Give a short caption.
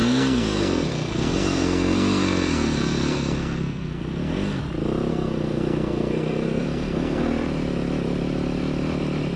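Dirt bike engine heard from on board, its pitch rising and falling again and again as the throttle is worked.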